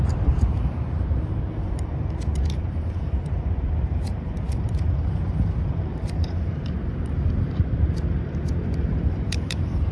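Barber's shears snipping hair over a comb: short, sharp snips at an uneven pace, the two loudest close together near the end. Under them runs a steady low rumble.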